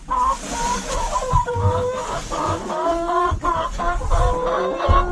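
A flock of hens clucking and calling together, several drawn-out voices overlapping, with a few low thumps underneath.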